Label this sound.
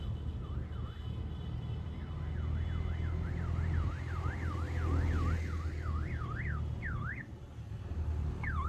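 tractor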